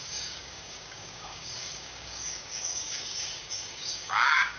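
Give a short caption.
Hill myna calling: scattered short, high chirps and whistles.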